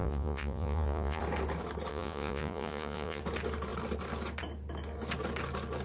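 Wire whisk beating a thin liquid mixture in a glass bowl, its metal tines clicking fast and unevenly against the glass.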